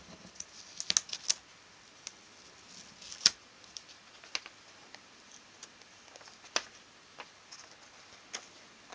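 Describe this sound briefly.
A sheet of drawing paper being handled and lifted: irregular sharp crackles and clicks with short rustles.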